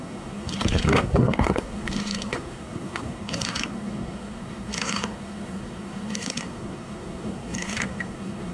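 Small DC geared motor whirring in short steps of about a third of a second, roughly every one and a half seconds, as a Raspberry Pi timelapse controller pulses it through a motor driver, one step per frame. About a second in comes a cluster of loud knocks from handling as the motor is picked up, and a faint steady hum sits underneath throughout.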